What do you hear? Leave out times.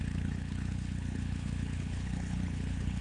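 2020 BMW R 1250 GS Adventure's boxer-twin engine through its stock exhaust.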